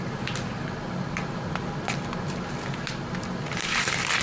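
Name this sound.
plastic bag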